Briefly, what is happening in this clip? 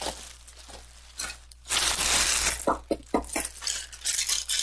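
Clear plastic bag around a handbag rustling and crinkling as it is lifted and handled.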